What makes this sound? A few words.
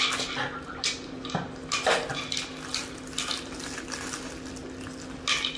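dog chewing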